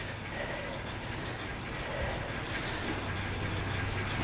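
Indoor bike trainer running under a rider pedalling at high cadence: a steady mechanical hum that slowly grows a little louder.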